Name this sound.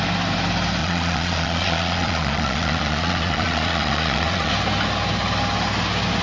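diesel engine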